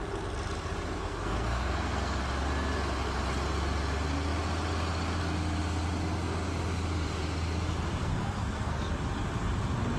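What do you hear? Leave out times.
Small narrow-gauge diesel peat locomotive running on light track.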